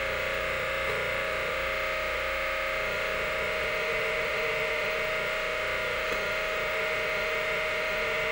blood pressure meter for long term ECG
the city, the country & me: march 17, 2011
Berlin, Germany, March 2011